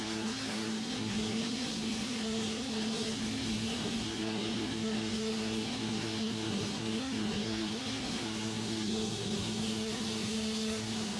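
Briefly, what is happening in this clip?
1997 Yamaha WaveRunner 760's two-stroke twin engine running steadily at wide-open throttle near its top speed of about 52 mph, over a rushing hiss.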